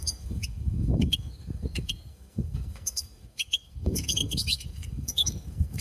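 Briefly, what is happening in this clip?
European goldfinch twittering in short runs of high chirps.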